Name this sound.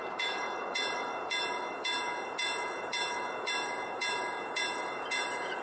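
crossing bell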